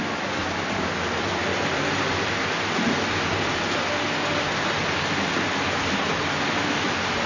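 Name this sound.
model train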